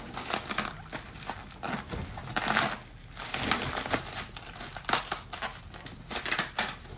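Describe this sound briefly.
Plastic packing wrap crinkling and crackling as it is pulled off and handled, in irregular flurries.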